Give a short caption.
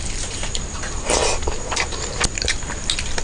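Close-miked wet chewing, biting and lip-smacking of a person eating rice and fish head curry with their hands, full of small sharp mouth clicks. A faint steady high whine runs underneath.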